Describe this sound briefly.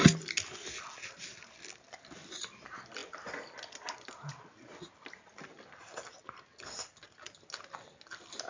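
Close-up eating sounds: chewing and small wet clicks of fingers mixing food on a plate.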